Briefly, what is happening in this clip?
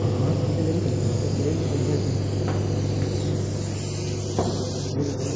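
A steady low hum under a high hiss.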